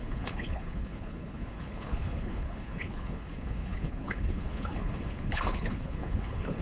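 Wind rumbling on the microphone in an open boat, with light water lapping at the hull and a few faint short taps.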